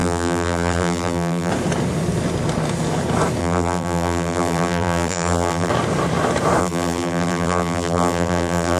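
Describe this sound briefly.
Brazing torch flame running steadily on a copper joint as it is heated, with a few light clicks.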